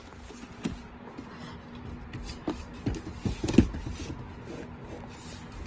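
Soft rustling and scattered light knocks from things being handled in a small room, the sharpest knock about three and a half seconds in, over a steady low hum.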